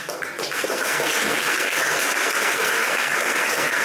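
Audience applauding, starting with a few scattered claps and building within about a second to steady applause.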